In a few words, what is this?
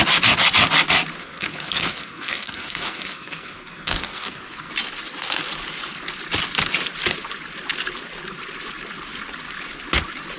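hand saw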